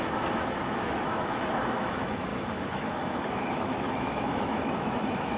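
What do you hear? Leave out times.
Steady road and engine noise inside a moving car's cabin.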